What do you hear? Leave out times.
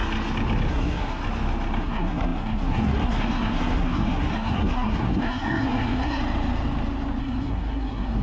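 A car on the move, heard from inside the cabin: steady road and engine noise, with a couple of light knocks.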